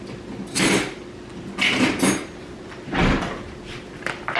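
Kitchen handling sounds as a knife and the beef are fetched: four short knocks and clatters about a second apart, one of them with a low thud.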